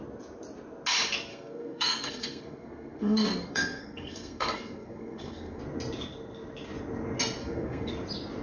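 Cutlery clinking against plates and dishes while people eat: a string of separate sharp clinks, the loudest about half a second in.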